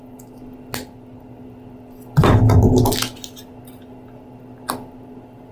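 Craft supplies handled on a table: a single sharp tap about half a second in, a brief rustling burst from the paper bag and cut-out paper about two seconds in, and another tap near the end, over a faint steady hum.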